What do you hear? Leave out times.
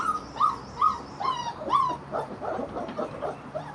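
A litter of puppies whining and yipping in quick, high-pitched cries, over and over.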